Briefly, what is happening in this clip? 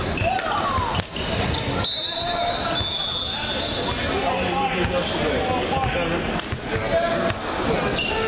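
Basketball game in a gymnasium hall: crowd and players shouting and talking over each other, with a basketball bouncing on the hardwood floor.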